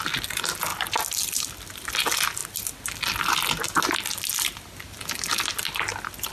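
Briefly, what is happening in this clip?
Hands squeezing and kneading soaked, mushy soap chunks in sudsy water. The wet squishing comes in irregular bursts with short pauses between squeezes.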